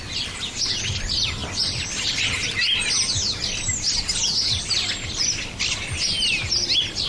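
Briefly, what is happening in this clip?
Garden birds singing, a dense chorus of overlapping chirps and trills from several birds, over a faint low rumble.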